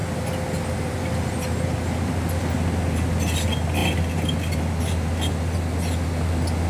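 Sunward excavator's diesel engine running at a steady idle over the rush of the river, with a few light clinks about halfway through.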